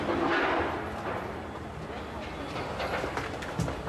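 Street traffic noise, with a vehicle passing close by about half a second in. A few sharp clicks near the end.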